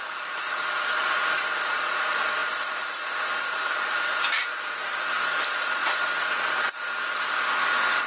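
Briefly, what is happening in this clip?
Sandpaper held against a wooden vase spinning on a wood lathe: a steady rubbing hiss over the even whine of the running lathe.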